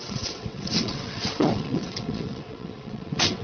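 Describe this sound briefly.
Woven plastic sacking and taped cardboard packaging being handled and pulled open: continuous rustling and crinkling, with several short sharp rips.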